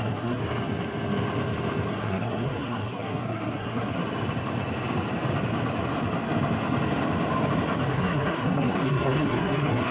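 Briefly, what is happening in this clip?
GEU-40 diesel-electric locomotive standing and idling steadily, heard close alongside.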